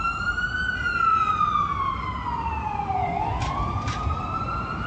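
FDNY ambulance siren wailing, falling slowly in pitch over the first few seconds and then rising again, over low city traffic rumble.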